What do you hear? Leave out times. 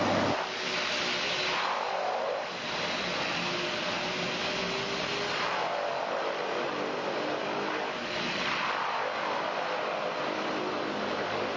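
De Havilland Canada DHC-6 Twin Otter floatplane's twin turboprop engines on its takeoff run across the water: a steady propeller drone with a stack of tones, with a few slow rises and falls in pitch.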